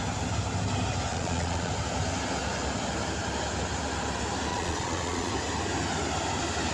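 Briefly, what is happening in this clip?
Steady engine and road noise of a heavy vehicle.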